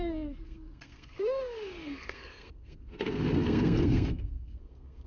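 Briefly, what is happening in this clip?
BMX riding at a skate park.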